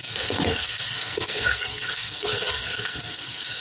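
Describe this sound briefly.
Boiled fusilli pasta and chicken cubes sizzling in a steel pan over medium heat, stirred with a silicone spatula. There is a steady sizzle, with a few short scrapes and knocks of the spatula against the pan.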